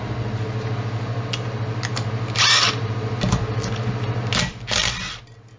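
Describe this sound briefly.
Cordless impact driver running in about five short bursts, backing out the bolts that hold a dual-mass flywheel together.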